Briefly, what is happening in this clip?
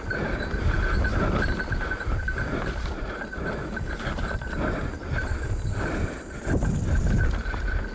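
Mountain bike ridden fast over a rough dirt trail: the bike and handlebar camera mount rattle and jolt over bumps, with low wind rumble on the microphone. A steady high tone runs underneath throughout.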